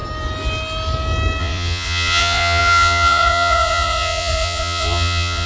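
Multiplex Twin Jet RC model plane flying past, its twin electric motors and pusher propellers making a steady high whine that steps up in pitch a little over two seconds in, then slowly falls as it passes close by.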